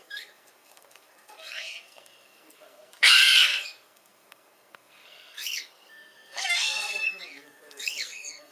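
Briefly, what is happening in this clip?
Cockatoos calling, a Triton cockatoo responding to a bare-eyed cockatoo's calls with a bare-eyed cockatoo in the background.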